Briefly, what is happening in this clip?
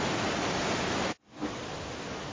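Steady rush of a fast mountain river flowing over boulders, an even roar of water noise with three brief dropouts.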